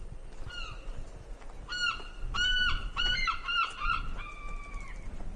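A bird calling: a run of short, high, clear calls starting about a second in, coming fast and close together in the middle, then one longer drawn-out call.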